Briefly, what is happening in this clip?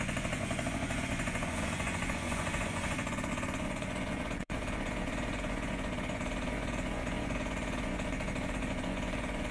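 Small two-stroke pocket bike engine running fast and loud, freshly rebuilt with a cleaned carburetor, new fuel lines and new spark plug.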